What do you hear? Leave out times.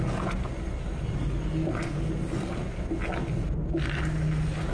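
Coconut milk boiling in a wide pan, a steady low bubbling, with now and then the scrape and knock of a wooden spatula stirring it against the pan.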